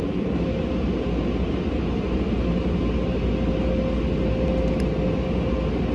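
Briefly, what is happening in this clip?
Car wash air-dryer blowers spinning up.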